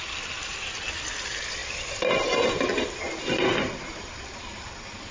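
Hilsa fish in mustard gravy cooking in a pan with a faint, steady sizzle. A spoon stirring in the pan knocks and scrapes against it twice, a little over a second apart, around the middle.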